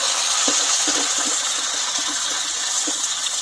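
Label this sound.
frying food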